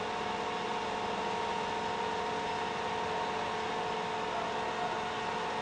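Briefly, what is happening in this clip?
Steady hum of heavy machinery in a ship's cargo hold, several constant tones over a hiss.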